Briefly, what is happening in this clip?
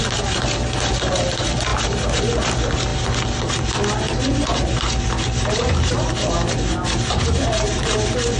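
Paper banknotes being counted by hand, bills flicked and rubbed past the thumb one after another in quick, irregular papery ticks.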